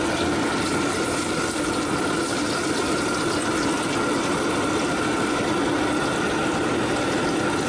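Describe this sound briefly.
Food frying in oil in a steel wok over a gas burner: a steady sizzle with the rushing hiss of the burner flame underneath, unchanging throughout.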